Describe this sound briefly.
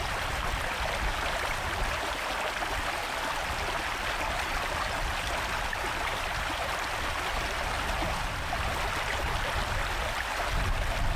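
Small moorland stream running steadily over stones, a constant rushing babble, with wind buffeting the microphone in low rumbles.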